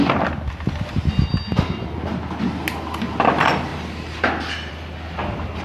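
Handling noise: irregular knocks, clicks and rustling from hands working on an electric scooter's rear wheel and disc brake, with the phone rubbing against clothing. The loudest cluster of knocks comes about three and a half seconds in.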